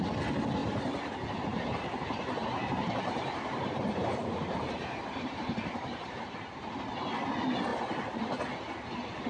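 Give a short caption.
Rajdhani Express passenger coaches rushing past at speed close by: a loud steady rumble with wheel clatter over the rail joints.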